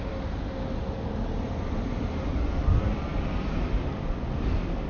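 Wind rumbling on the microphone over the sound of a passing motor vehicle, with a faint whine gliding in pitch in the middle.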